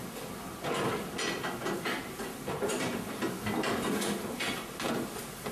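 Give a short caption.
Scattered clanks and knocks of goats shifting against metal stanchion rails, irregular and some sharp, over a steady hiss.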